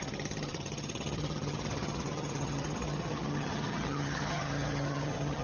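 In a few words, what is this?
engine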